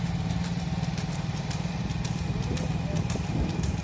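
Motorcycle engine running steadily at road speed, a constant low drone, with scattered sharp clicks and knocks over it.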